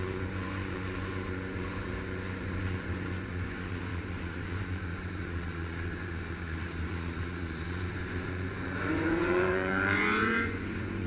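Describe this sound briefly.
Motorcycle engine running steadily at cruising speed with wind rushing over the microphone.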